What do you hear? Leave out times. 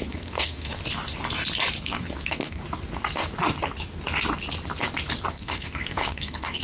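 Several young puppies eating soft, soupy mush from a shallow stainless steel feeding pan. Their lapping and slurping make a steady run of small wet clicks and smacks.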